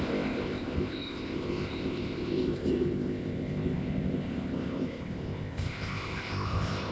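Street traffic, with the diesel engine of an Ashok Leyland bus running steadily and a motor scooter passing at the start.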